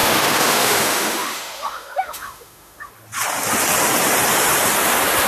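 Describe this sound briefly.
Sea surf on a sandy beach, washing in surges.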